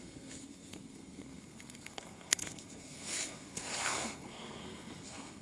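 Close-up handling sounds as hands unhook a small fish and bait an ice-fishing jig: faint fumbling and fabric rustling, one sharp click a little past halfway, and two short rustles soon after.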